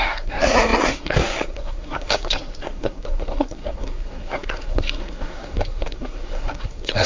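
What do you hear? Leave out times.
Close-miked eating of saucy stir-fried noodles.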